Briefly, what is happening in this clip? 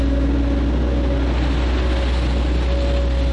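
Hitachi hydraulic excavator's diesel engine running steadily under digging load, with a whining tone that comes and goes as the boom and bucket are worked.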